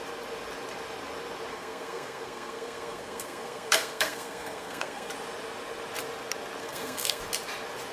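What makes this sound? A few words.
clamping jig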